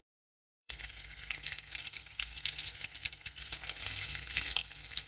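Jackfruit seed vadas frying in hot oil in a pan: a dense crackling sizzle with fine pops that starts suddenly about a second in and swells a little about four seconds in.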